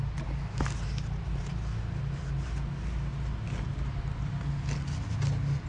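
Steady low mechanical hum, with scattered light clicks and scrapes from a vent separator being pushed and fitted into an RV window frame by hand.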